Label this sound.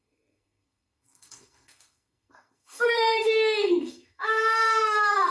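child voice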